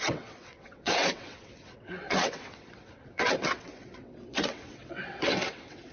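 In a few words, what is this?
shovel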